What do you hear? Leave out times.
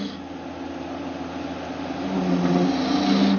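Wood lathe spinning an exotic-hardwood goblet blank while a hand-held hollowing tool scrapes out the inside of the cup, throwing shavings. The cutting comes in several spells, each carrying a low steady hum.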